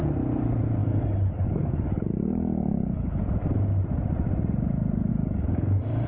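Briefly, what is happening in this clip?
Motorcycle engine running, heard from on the bike.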